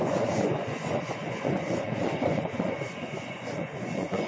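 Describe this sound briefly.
Passenger train cars running at speed, heard from an open window: a steady loud rush of wheels on rail and air, with fine rapid clicking.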